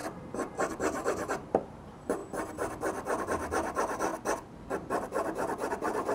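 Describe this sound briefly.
Graphite pencil held on the side of its lead, hatching close parallel lines on drawing paper.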